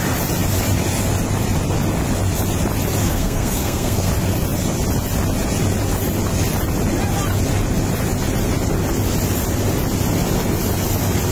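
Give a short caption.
An intercity express train passing close alongside, its coaches making a loud, steady rolling rumble on the rails.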